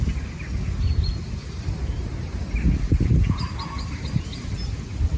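Low wind rumble on the microphone in an open outdoor arena, with a few soft thumps about halfway through and faint bird chirps.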